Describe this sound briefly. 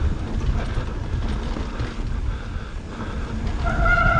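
Mountain bike descending a dirt trail: a steady rumble of wind and tyre noise with rattling.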